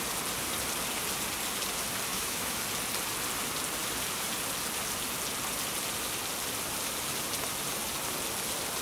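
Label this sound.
rain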